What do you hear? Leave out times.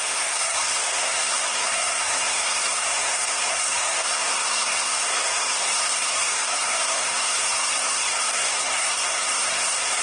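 Steady, unchanging mechanical running noise with hiss and a few constant whine tones, with no separate events. The 16mm film is silent, so this is not the steam locomotive.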